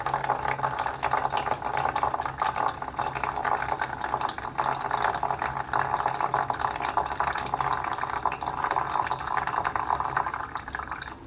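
Water draining out through the stem of a 3D-printed Pythagoras cup in a thin stream and splashing into water in a plastic bucket. It trickles steadily, then tapers off to a few drips near the end as the cup runs empty.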